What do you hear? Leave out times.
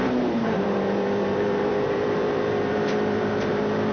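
Ford Fiesta race car's engine heard from inside the car under hard driving.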